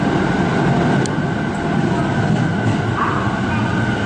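JR 209-series electric train running slowly into the platform, with a steady rumble of wheels and motors and a couple of sharp clicks.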